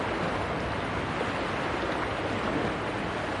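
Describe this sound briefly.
Wind on the microphone and choppy sea water, a steady rushing noise.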